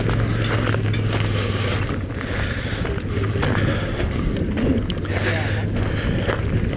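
Outdoor rumble on a walking action camera's microphone, with a steady low hum and scattered short sharp knocks.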